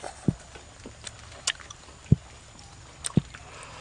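Eating and drinking sounds: a few soft low thuds and sharp mouth clicks, then a faint slurp near the end as soup is sipped from a bowl.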